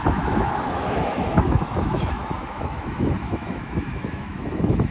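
Wind buffeting the microphone in uneven gusts, over the sound of passing car traffic.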